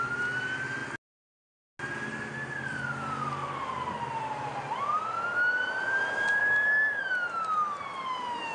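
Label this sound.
siren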